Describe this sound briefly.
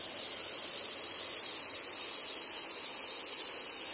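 Top-load spray gun on a compressed-air line, run at about 60 to 90 PSI, hissing steadily as it sprays paint.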